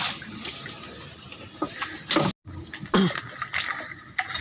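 Water splashing and sloshing, with a few short knocks. The sound cuts out for a moment about halfway through.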